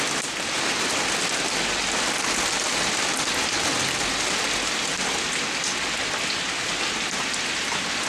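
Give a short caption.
Rain falling steadily, an even hiss of many drops, with a few sharper ticks from single drops standing out here and there.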